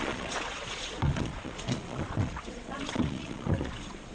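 Paddling a plastic canoe: paddles dipping and splashing and knocking against the hull in irregular strokes, over a light rush of water and wind. The sharpest knock comes near the end.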